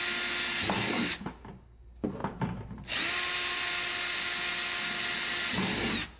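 Electric drill boring two holes through a plastic kayak hull: a steady high motor whine that sags in pitch as the bit breaks through and stops about one and a half seconds in, a few clicks, then the second hole drilled the same way, stopping near the end.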